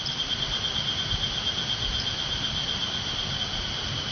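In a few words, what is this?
insect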